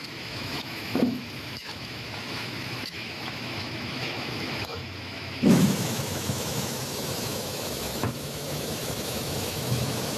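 Kangkong (water spinach) sizzling and bubbling in a wok over a gas burner: a dense, steady crackling hiss. A dull thump comes about five and a half seconds in.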